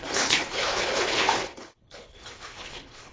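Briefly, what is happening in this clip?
Trowel scraping and stirring cement mortar in a metal bowl.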